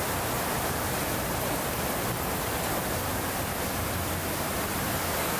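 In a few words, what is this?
ambient noise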